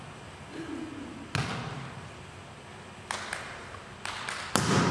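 A volleyball being struck and bouncing in an echoing gym hall: a handful of sharp slaps and thuds, the loudest near the end, each trailing off in the hall's reverberation.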